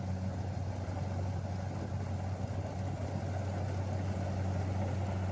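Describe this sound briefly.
Tracked rice combine harvester running steadily while it cuts rice, its engine holding an even hum.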